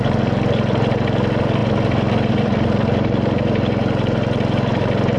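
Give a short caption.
Small petrol engine of a 7 1/4-inch gauge miniature railway locomotive running steadily as it hauls the train.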